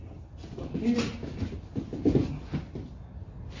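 Single-leg takedown on a foam wrestling mat: scuffling feet, then a quick cluster of thuds about two seconds in as the partner's body drops onto the mat, with a short vocal sound at the same time.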